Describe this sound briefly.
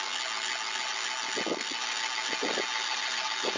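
Milling machine slide traversing under its feed, sped up threefold: a steady mechanical whir with a few steady tones.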